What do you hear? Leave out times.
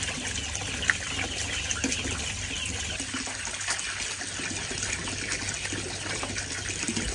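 Water trickling faintly and steadily, with small splashes and clicks throughout.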